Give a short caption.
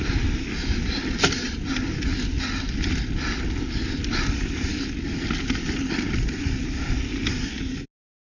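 Mountain bike ridden along a dirt forest singletrack, heard from on the bike: a steady rumble of tyres and trail with wind noise, broken by occasional sharp knocks as the bike goes over bumps.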